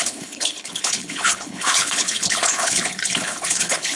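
Water in a toilet bowl splashing and sloshing in quick, irregular splashes as a dog digs at it with its head down in the bowl.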